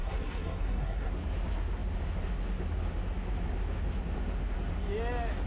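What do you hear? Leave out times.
Pakistan Railways passenger train in motion, heard inside the coach's vestibule: a steady, loud rumble of wheels on the rails.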